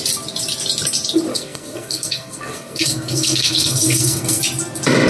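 Tap water running and splashing over fresh chenna in a cloth strainer, rinsing out the sourness of the curdling agent. A brief louder gush of water comes about five seconds in.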